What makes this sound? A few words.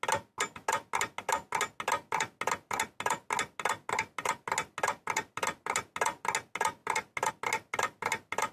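ticking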